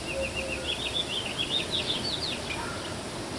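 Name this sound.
birds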